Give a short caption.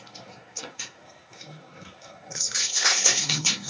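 Trading cards handled by hand: several bursts of cards sliding and flicking against each other, with light clicks and taps as cards are set down on a glass counter.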